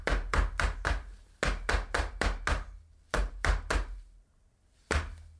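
Plastic blister pack of Pokémon booster packs knocked repeatedly against a hard surface, to jolt the shifted packs back into place. Quick runs of sharp knocks: about six, a short pause, about seven more, three more, then a single knock near the end.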